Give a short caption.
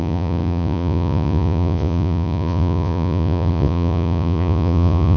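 Cummins ISL9 diesel and ZF Ecolife automatic drivetrain of a NABI 40-foot transit bus, heard from on board running along with a deep, steady rumble.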